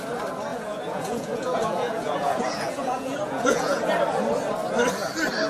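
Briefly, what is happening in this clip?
Several people talking at once, a steady babble of overlapping voices with no single speaker standing out.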